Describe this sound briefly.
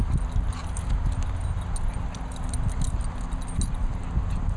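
A Weimaraner and a poochon playing on grass.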